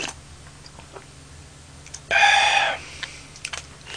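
A slurp of dried-pollack soup sipped straight from the bowl, then about two seconds in a loud, short high-pitched call lasting under a second.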